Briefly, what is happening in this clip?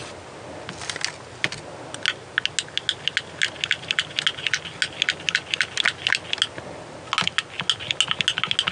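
Handling sounds from model-painting work.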